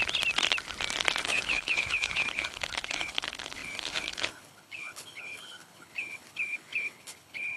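Common snipe calling faintly, a run of short, hooked notes repeated two or three times a second. Light rain patters over the first half and stops about halfway through.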